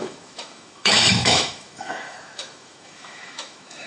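Chopped root vegetables tipped from a bowl into a slow cooker pot, the pieces landing with a knock at the start and a louder one about a second in, then a few light taps.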